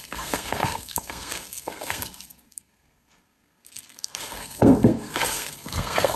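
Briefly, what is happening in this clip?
Hand mixing julienned potato strips with flour and water in a plastic bowl.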